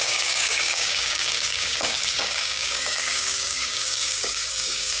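Pineapple chunks sizzling as they fry in hot ghee, stirred with a silicone spatula; a steady sizzle with a few light knocks of the spatula against the pan.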